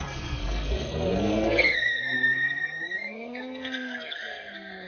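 BMW 2 Series coupé pulling away hard with rear wheelspin: the engine revs climb, then from about two seconds in the rear tyres give a long squeal while the engine note rises and falls.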